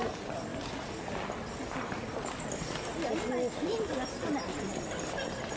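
People talking in the background over a steady outdoor hiss, with a few light clicks or knocks.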